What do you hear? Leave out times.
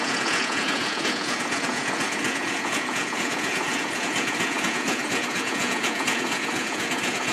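Homemade tractor's engine running steadily, driving a belt-and-pulley saw rig, with a fast, even mechanical clatter.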